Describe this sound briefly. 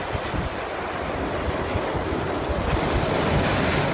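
Sea waves washing in and breaking over shoreline rocks.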